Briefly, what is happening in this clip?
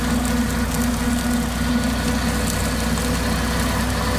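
Ford 8N tractor's four-cylinder flathead engine running steadily while it drives a PTO-driven brush hog rotary mower through dry grass.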